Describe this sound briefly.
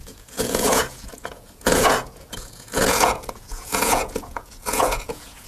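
Chef's knife slicing through a crisp onion and striking the board.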